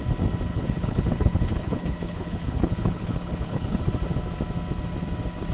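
Helicopter running: a steady hum with an uneven low rumble, louder in the middle.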